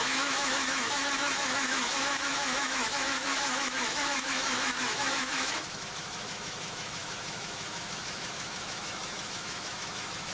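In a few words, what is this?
engine cranking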